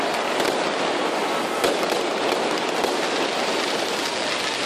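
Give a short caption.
Fireworks display: a dense, continuous crackle of launching and bursting fireworks, with many sharp pops scattered throughout.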